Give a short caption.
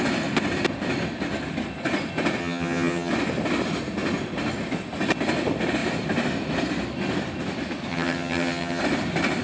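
Freight train of ballast hopper cars rolling past: a loud, steady rumble of steel wheels on rail, with frequent irregular clacks as the wheels cross rail joints.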